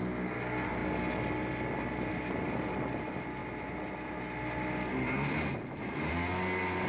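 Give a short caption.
650cc two-stroke jet ski engine running a small boat under way, its note steady over rushing water and wind noise.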